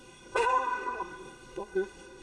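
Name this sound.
horn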